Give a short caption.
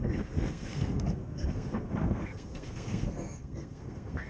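Wind buffeting the microphone during a fast downhill run on snow, with the hiss and scrape of edges on the snow coming in repeated surges as the rider turns.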